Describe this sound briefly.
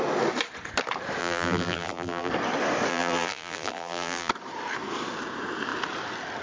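Skateboard wheels rolling over concrete and asphalt, broken about a dozen times by sharp clacks of the board striking the ground.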